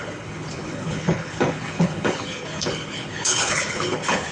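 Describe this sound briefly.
Spatula stirring chicken pieces in watery gravy in a metal kadai, with irregular scrapes and knocks against the pan.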